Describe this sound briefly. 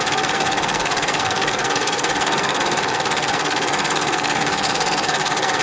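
8mm film projector running, a steady mechanical whirring hum from its motor and film mechanism.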